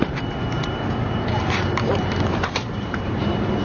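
Steady low rumble of city street traffic, with a few scattered knocks and clicks.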